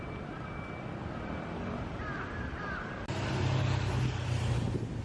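City street ambience with a crow cawing a few times over the general hum. About three seconds in it switches abruptly to louder road traffic with a low, steady engine rumble.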